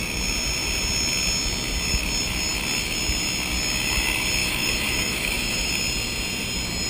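Thunder Tiger E325 Super Cobra electric RC helicopter in flight, heard from a camera mounted on it: a faint, steady high-pitched whine from the motor and drive, swelling slightly midway, over a low rumble.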